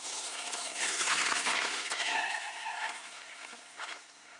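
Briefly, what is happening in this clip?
Mountain bikes riding through deep wet mud: tyres splashing and squelching in a rough hiss that swells as each rider passes.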